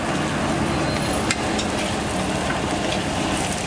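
Steaks sizzling and frying on a flat metal griddle, with metal tongs working the meat; a sharp metal click about one and a half seconds in, and a few fainter ones later.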